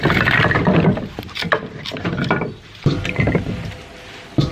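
Split firewood pieces clattering together as they are tipped out of a mesh bag, then a few sharp wooden knocks as single pieces are set into a metal fire-pit bowl.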